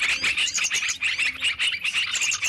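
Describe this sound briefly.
Dense, unbroken chorus of many yellow-vented bulbuls chirping and chattering over one another: a bird-trapping lure recording meant to draw wild bulbuls in.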